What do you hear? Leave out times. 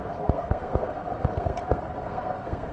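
Cat eating dry kibble: a rapid, irregular crunching of chewing over a steady hum.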